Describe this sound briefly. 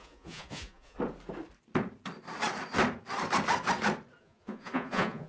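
Plywood panels being handled and worked.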